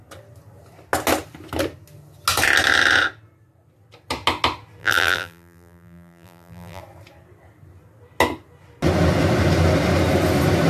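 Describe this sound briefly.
Knife slicing a red onion by hand, with scattered small clicks and knocks.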